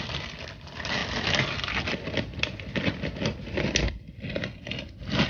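Plastic zip-top bag with water inside crinkling faintly and irregularly as hands squeeze the air out of it.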